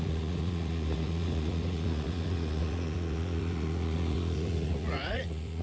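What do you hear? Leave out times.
Small Mercury outboard motor driving a jon boat at speed, a steady engine drone with water rushing past the hull.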